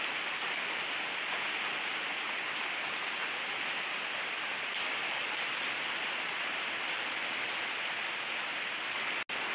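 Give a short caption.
Steady heavy rain falling on wet ground and foliage, with a few louder drops.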